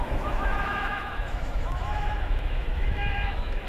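Footballers shouting to each other on the pitch: several short, wordless calls and cries, over a steady low rumble.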